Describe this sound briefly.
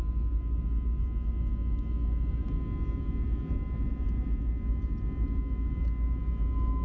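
Steady cabin noise of an Airbus A321neo during the initial climb after takeoff: a deep, even engine and airflow roar with a thin steady whine on top.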